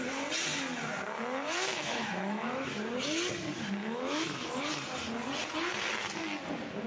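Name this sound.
drift car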